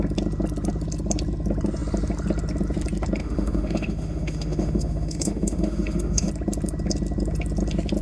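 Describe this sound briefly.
Air bubbler bubbling steadily through a liquid bath, many small bubble pops over a low, continuous hum.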